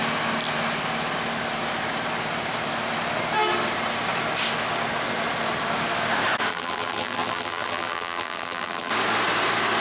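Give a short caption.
Rotary snowplow running steadily as it blows snow into a dump truck, with its diesel engine and blower making a continuous heavy machine noise.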